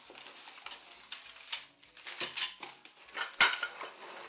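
Plastic wrap and bubble wrap rustling, with irregular clinks and knocks of metal parts (aluminium plates and extrusions of a mini CNC kit) being handled and unpacked from a cardboard box; the loudest knock comes about three and a half seconds in.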